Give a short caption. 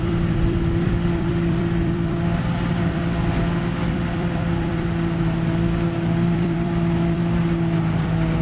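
A New Holland TM tractor running steadily under load, powering a JF trailed forage harvester as it chops grass and blows it into a silage trailer, with the trailer tractor running alongside. The sound is a steady machine drone with several held tones.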